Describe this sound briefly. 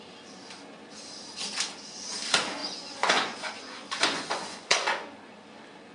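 Two small metal-framed humanoid fighting robots clattering as they grapple and topple over onto the ring mat.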